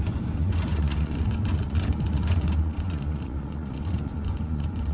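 Steady low rumble of a car driving along a road at low speed: engine and tyre noise, with a few faint clicks scattered through it.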